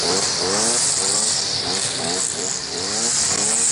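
Petrol brush cutter (motocoasă) running hard with a steady high hiss, its engine pitch rising again and again, about twice a second.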